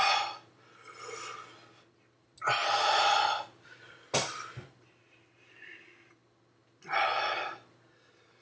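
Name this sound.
breathing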